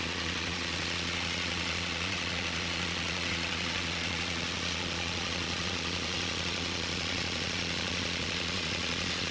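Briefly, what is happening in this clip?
Engine of a small 480-model tractor driving a wheat thresher through its PTO shaft.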